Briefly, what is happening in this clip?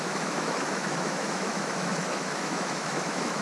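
Small waterfall spilling over rocks into a pool: a steady rush of falling water.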